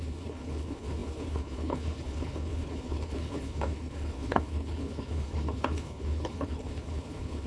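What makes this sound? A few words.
chopsticks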